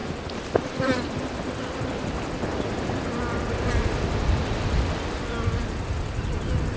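Insects buzzing steadily in the open dune grassland, with one sharp knock just under half a second in.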